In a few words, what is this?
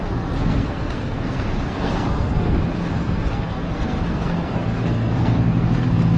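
motorbike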